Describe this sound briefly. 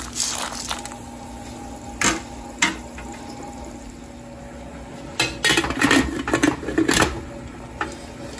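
Pot of beans and water boiling on a gas stove, with a few knocks of metal cookware.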